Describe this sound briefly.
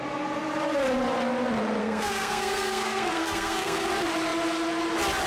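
Race car engines running past on the front straight.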